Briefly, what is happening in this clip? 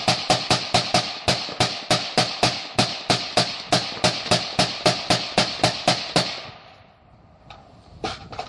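Suppressed Bushmaster ACR rifle in rapid semi-automatic fire.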